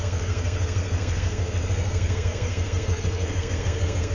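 Honda Click 125 scooter's single-cylinder four-stroke engine idling steadily, with an even low pulsing.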